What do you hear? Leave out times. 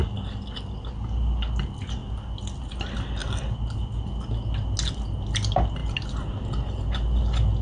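Close-miked chewing and wet mouth smacks of a person eating rice and rendang by hand, with scattered small clicks throughout.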